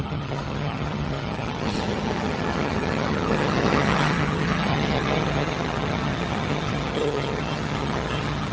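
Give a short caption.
Steady road-vehicle noise.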